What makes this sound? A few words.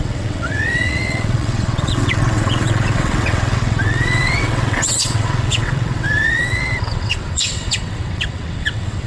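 animal call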